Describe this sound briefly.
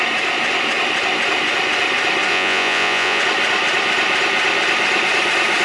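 A 5-inch gauge Stirling single model steam locomotive running steadily on a rolling road: a fast, even hiss from its cylinders with the rattle of its motion and rollers. It is being run to clear water out of the cylinders.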